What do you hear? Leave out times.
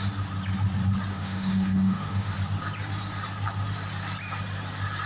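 Steady high-pitched insect drone.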